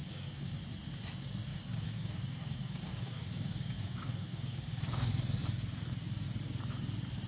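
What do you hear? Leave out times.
Steady, high-pitched chorus of tropical insects droning without a break.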